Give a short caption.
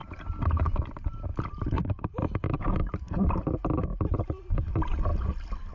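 Water splashing and sloshing close by.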